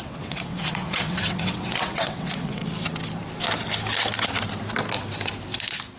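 Hands picking at the small paper-and-plastic wrapping of a bracelet, giving irregular crinkles and sharp little clicks, with two louder snaps about two seconds in and near the end.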